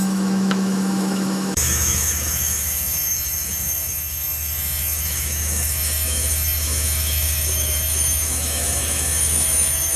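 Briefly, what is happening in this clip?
Table saw running and ripping 18 mm birch plywood into strips, the cutting sound rising and falling over several passes.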